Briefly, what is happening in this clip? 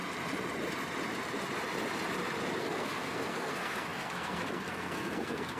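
Kubota DC-105X rice combine harvester running as it harvests, a steady diesel engine drone with the machine's mechanical noise.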